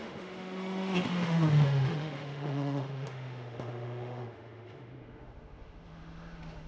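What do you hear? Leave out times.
Subaru Impreza S7 WRC rally car's turbocharged flat-four engine running hard.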